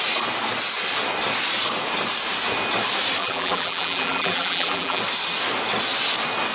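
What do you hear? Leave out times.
An automatic toothpaste tube packaging machine running.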